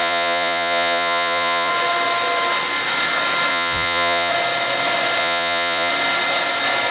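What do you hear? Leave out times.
Electric pump running steadily with a whine, pushing water at about 5 gallons per minute through a clear acrylic reservoir model.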